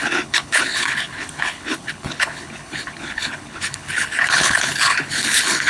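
Eating salad: a plastic fork scraping and picking through lettuce on a plate, and crunchy chewing, heard as a string of small crunches and scrapes that is loudest about four and a half seconds in.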